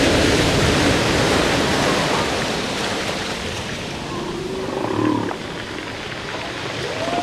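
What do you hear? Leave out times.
Wind gusting across the microphone: a rushing, rumbling noise that swells and eases several times.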